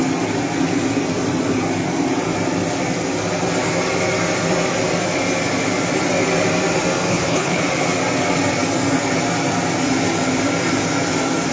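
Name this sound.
blowtorch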